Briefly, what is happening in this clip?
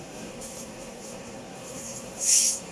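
Salt pouring from a canister's spout into a cooking pot.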